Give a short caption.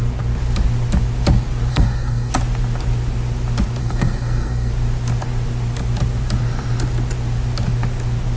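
Computer keyboard being typed on.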